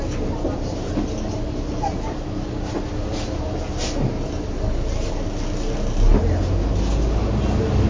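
Bus interior: the diesel engine running under a steady hum, with scattered clicks and rattles from the bodywork and fittings. The engine sound grows fuller and louder in the second half, with a brief swell about six seconds in, as the bus pulls away.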